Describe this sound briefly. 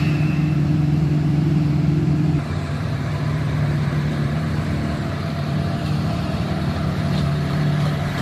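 A large engine running at a steady speed.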